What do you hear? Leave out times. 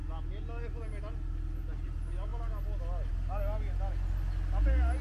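Jeep Cherokee XJ engine running low and steady as it crawls through a deep muddy rut.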